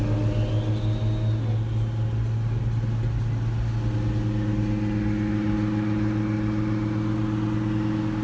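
Car engines and tyre-road noise heard from inside a car cruising at highway speed: a steady, loud engine drone that holds its pitch, with the engine note shifting slightly about halfway through.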